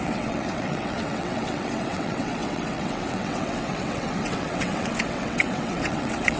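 Steady roar of ocean surf breaking on the beach, with wind buffeting the microphone. From about four seconds in, a quick run of sharp splashy ticks close by.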